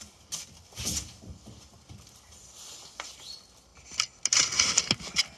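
Handling noise from the camera: scattered clicks and knocks, then a denser burst of rustling and scraping about three and a half seconds in as it is gripped and moved.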